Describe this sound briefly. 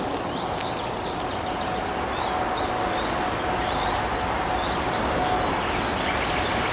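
Songbirds chirping and singing over a steady outdoor background hiss.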